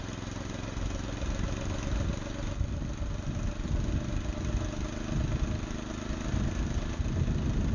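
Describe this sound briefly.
Small engine of a homemade motorized rail cart running steadily under way, with the rumble of the cart rolling along old rail.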